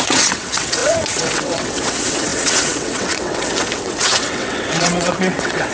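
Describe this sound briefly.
Loud shouted calls.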